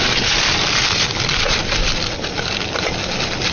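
Paper towel crinkling as a hand grips the lid of a stainless kettle-cooker pot, over crackling and clicking from water at the boil on a single gas burner.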